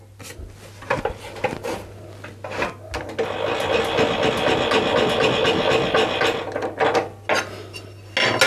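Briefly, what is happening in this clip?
Bench table saw with a 100-tooth Saxon blade cutting a 6 mm aluminium plate. First the plate is slid along the metal table with a few knocks.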